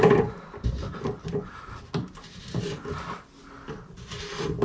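White plastic slip nut being unscrewed by hand from the tailpiece under a kitchen sink basket strainer: irregular rubbing and small plastic clicks, loudest in the first half second.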